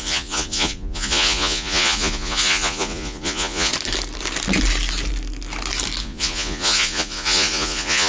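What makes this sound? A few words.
plastic wrapper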